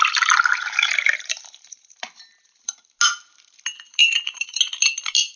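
Liquid pouring for about a second and a half, then a run of bright glassy clinks, each ringing briefly; the loudest clink comes about three seconds in.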